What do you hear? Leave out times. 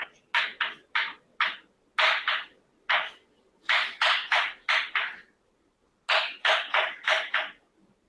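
Chalk writing on a blackboard.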